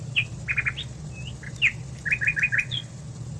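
A small bird chirping: many short, quick chirps, some single and some in fast runs of three or four, over a steady low hum.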